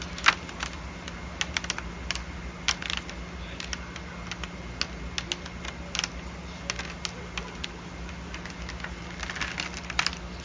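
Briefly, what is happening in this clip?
Scattered light clicks and taps, irregular and unhurried, as a stretched canvas is gripped by its edges and tilted on a work table to spread poured acrylic paint.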